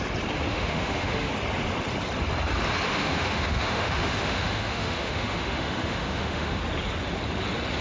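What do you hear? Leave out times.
Sea waves breaking and washing over rocks at the foot of a cliff: a continuous surf wash that swells louder a few times, with wind buffeting the microphone.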